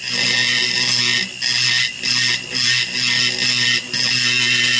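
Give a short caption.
Rotary grinder spinning a carbide burr, cutting into a Homelite XL922 chainsaw crankcase in a run of short passes with a steady motor hum and a grinding hiss that dips briefly between passes. This is trenching the transfer ports down into the crankcase to smooth the flow path.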